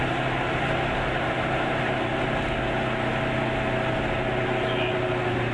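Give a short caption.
Goggomobil microcar's small two-stroke twin engine running steadily at cruising speed, heard from inside the cabin with tyre and road noise.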